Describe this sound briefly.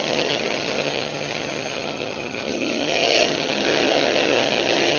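Off-road racing motorcycle engine heard from on board the rider's own bike, revving up and falling back again and again as the rider works the throttle and gears over rough dirt.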